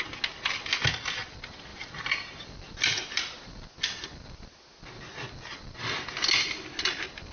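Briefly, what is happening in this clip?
Scattered sharp clicks and taps with light scraping as a BMW E30 wing mirror's plastic and metal parts are handled and taken apart.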